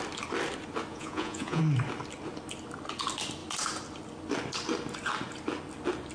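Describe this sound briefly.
Crisp tortilla chips crunching as they are bitten and chewed close to the microphone.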